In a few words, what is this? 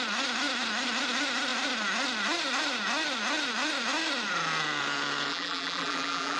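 RC engine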